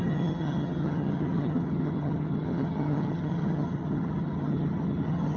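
Steady rumble of jet engines and airflow heard inside an airliner cabin on approach to landing, with a few faint gliding tones above it.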